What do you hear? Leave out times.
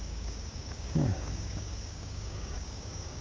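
A steady, high-pitched chorus of crickets or katydids in woodland.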